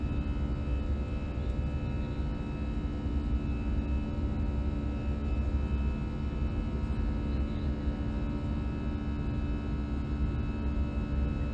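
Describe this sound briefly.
Steady cabin noise of an Airbus A320-family airliner in flight, heard inside at a window seat over the wing: a deep, even rumble with a constant engine hum on top.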